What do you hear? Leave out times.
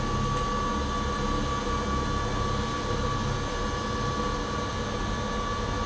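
Steady hum and rumble heard inside a moving cable car cabin as it travels along the cable, with a few steady tones running through it and an occasional faint click.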